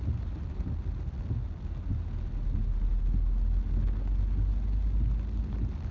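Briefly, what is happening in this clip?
Heavy rain beating on a car's windshield and roof, heard from inside the moving car over a steady low rumble from the car driving on the wet road.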